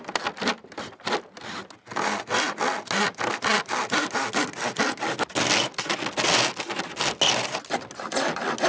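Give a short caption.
Handsaw cutting through the thin wooden slats of a fence panel in quick back-and-forth strokes.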